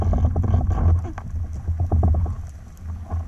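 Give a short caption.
Underwater, a quiet low rumble and hiss of the sea.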